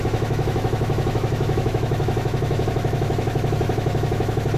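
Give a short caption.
Belt-driven Speedaire piston air compressor, freshly rebuilt with a new connecting rod and rings, running steadily as it pumps up its tank, with a fast even pulsing from the pump strokes.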